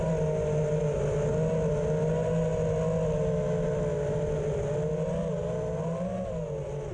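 FPV quadcopter's brushless motors and propellers (iFlight Xing 2207 2450kv motors on an Armattan Rooster) heard from the onboard camera, a steady buzzing whine whose pitch wavers gently with throttle as it hovers and descends. It cuts off suddenly near the end as the quad lands and the motors are disarmed.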